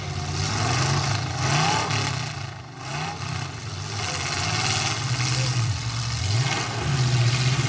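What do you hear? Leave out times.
Demolition-derby car engines revving hard and unevenly, the engine note rising and falling again and again as the wrecked cars push against each other.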